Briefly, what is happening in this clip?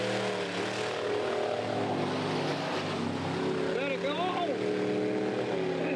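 Mud-racing pickup truck engines running hard at high revs, their note holding steady with a few small shifts in pitch.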